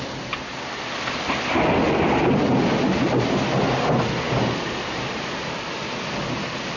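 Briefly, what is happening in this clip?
Heavy rain pouring steadily.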